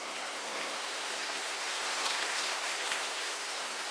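A steady soft hiss with no distinct sounds standing out of it.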